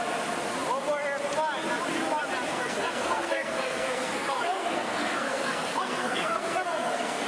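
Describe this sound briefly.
A steady din of many voices shouting and cheering from a crowd, with the rushing whoosh of Concept2 rowing-machine flywheels under it.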